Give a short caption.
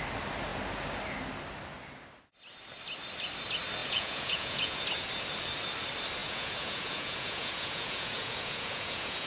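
Steady outdoor ambience with a continuous high-pitched insect drone over a background hiss.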